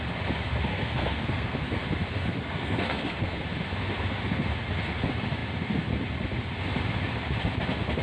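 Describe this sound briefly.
Express train coaches running at high speed, wheels rumbling and clattering over the rails, heard at an open coach door.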